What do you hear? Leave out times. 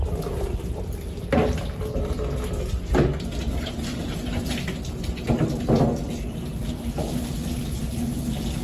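Water running steadily from a tap into a stainless steel sink, with a few sharp knocks and clatters now and then.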